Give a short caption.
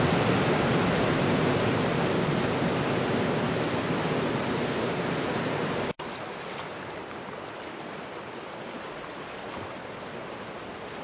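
Steady wash of ocean surf against a rocky coast.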